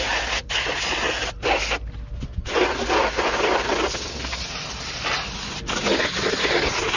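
Garden hose spray nozzle spraying water onto an air-conditioner condenser coil, a steady hiss that cuts off briefly a couple of times early on and for a longer pause between about one and a half and two and a half seconds in before starting again.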